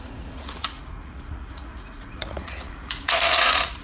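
Light clicks and rattles as a cordless angle grinder is handled without running, with a short scraping rustle about three and a half seconds in, over a steady low rumble.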